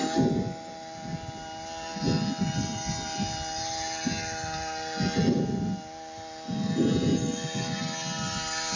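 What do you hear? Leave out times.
Backpack brush cutter's small petrol engine running steadily while its paddle-wheel weeder head turns through wet, muddy soil.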